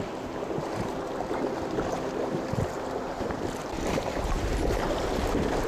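Shallow river current rushing over a stony bed, with wind buffeting the microphone in a low rumble about two-thirds of the way through and a few faint clicks.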